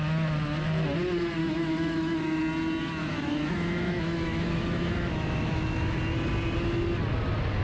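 Drag-racing ATV engine heard from on board, launching and running wide open down the strip, its note held high with short dips at the gear changes. Near the end the engine note falls away as the rider backs off the throttle, leaving rough engine and wind noise.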